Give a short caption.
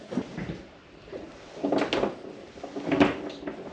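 Irregular knocks and rustles from hands rigging a fishing handline with a new sinker.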